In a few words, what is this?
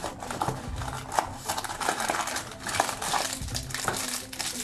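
plastic bag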